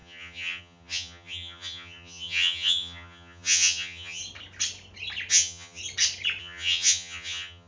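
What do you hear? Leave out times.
Budgerigar chirping: runs of short, sharp chirps in quick succession, broken by brief pauses.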